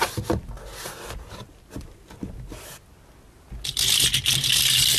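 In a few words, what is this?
cardboard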